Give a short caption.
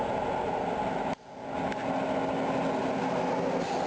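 HŽ series 1141 electric locomotive approaching with a steady hum.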